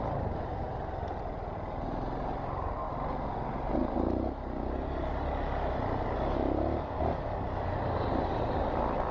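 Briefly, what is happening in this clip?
Dual-sport motorcycle engine running as the bike is ridden along a sandy dirt trail, with steady low wind rumble on the helmet microphone and uneven jostling from the rough ground.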